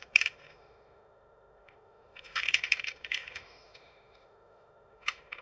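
Plastic Daiso Petit Densha toy train cars clicking and rattling as they are handled and set onto plastic toy rails. A few light clicks come about half a second in, a longer run of rattling clicks in the middle, and a few more near the end.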